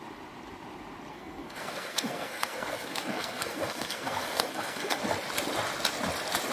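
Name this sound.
river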